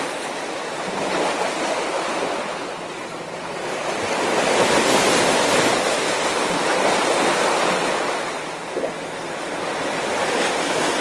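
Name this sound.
waves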